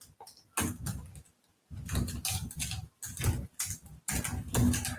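Computer keyboard typing: a faint, irregular run of key clicks, a few about a second in and then a steadier patter from about two seconds on.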